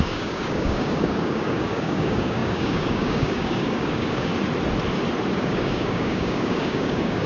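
Steady rushing of a fast, rocky river as the current runs over stones and through a riffle.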